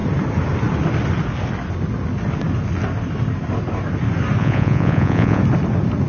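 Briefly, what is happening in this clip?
A steady, low, wind-like rumble from a film soundtrack, with no clear tune or voice.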